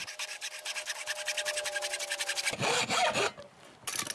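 Saw cutting through a length of 1-inch hose for a replacement PCV breather hose. Fast, rapid rasping strokes for about two and a half seconds, louder rasps around three seconds in, and a short rasp near the end.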